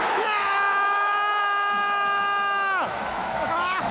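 Football crowd in the stands cheering. About half a second in, one long, steady, high held note starts over the crowd, lasts about two and a half seconds and drops away abruptly. There is clapping near the end.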